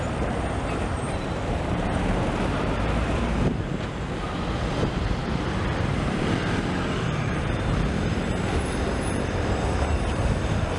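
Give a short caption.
Steady city-street traffic noise: modern low-floor trams running over their rails through a junction, with cars and motor scooters passing.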